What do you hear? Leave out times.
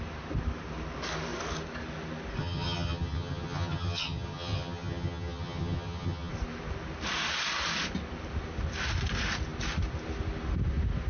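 Scattered rustling and scraping from a person shifting around on a rolling mechanic's creeper.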